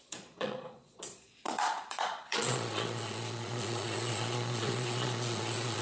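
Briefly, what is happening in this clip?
A few clicks and knocks as a part is handled at the chuck.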